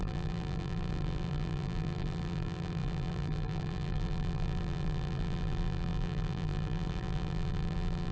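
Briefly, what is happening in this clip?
Steady electrical mains hum.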